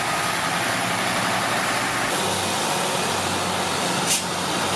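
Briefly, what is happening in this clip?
Heavy diesel engine of a loaded semi-trailer dump truck running as the rig drives past.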